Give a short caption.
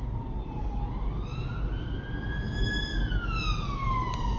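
Emergency vehicle siren wailing.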